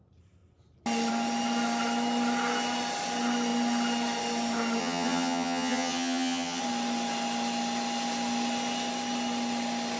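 Festool dust extractor running, drawing through its hose from a handheld electric sander, switching on abruptly about half a second in. A steady rush of air with a constant hum and whine.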